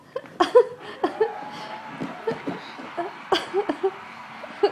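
A small dog play-fighting with a hand puppet: short yips and growl-like sounds that bend in pitch, broken by a few sharp snaps.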